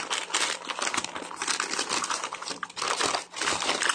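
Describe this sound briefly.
Thin plastic shopping bags and plastic product packaging crinkling and rustling in irregular bursts as items are rummaged out and handled, with short silent gaps between.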